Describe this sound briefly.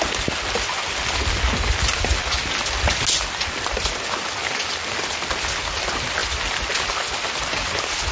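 Light rain pattering steadily on leaves and branches, with many small drip ticks.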